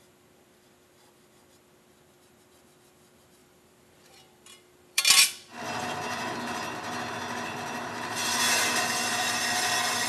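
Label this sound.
bandsaw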